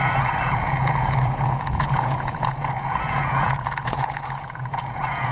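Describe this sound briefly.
Small off-road motorbike engine running steadily at a near-constant pitch while riding a rough dirt trail, easing off briefly a few times.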